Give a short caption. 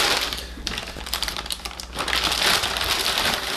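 A clear plastic bag crinkling and rustling as it is handled and opened, with cereal flakes shaken out of it into a ceramic bowl.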